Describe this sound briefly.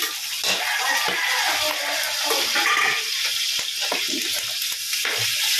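Pork with garlic, onion and tomato sizzling as it sautés in a steel wok on a gas burner. A metal spatula scrapes and knocks against the wok as the food is stirred.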